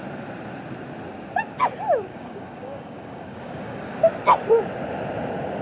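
Sea surf washing steadily on the shore. Two sets of three short, sharp cries rise above it, the first about two seconds in and the second a little after four seconds.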